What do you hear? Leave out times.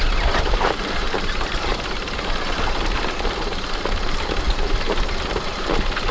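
Wind buffeting the microphone over water rushing past a small aluminium boat under way on choppy sea, its outboard motor running at trolling speed.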